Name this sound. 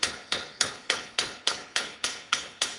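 hammer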